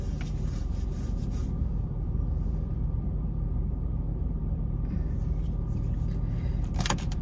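Car engine idling, a steady low hum heard from inside the cabin, with one brief sharp click about six and a half seconds in.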